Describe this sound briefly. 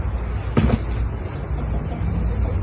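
Steady low rumble with a few sharp knocks.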